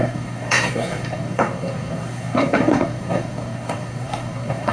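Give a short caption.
Hand screwdriver driving screws into wooden slats.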